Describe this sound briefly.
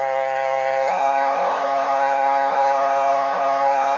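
Home-built pulse motor running at low speed, its pulsed drive coil giving a steady pitched hum rich in overtones.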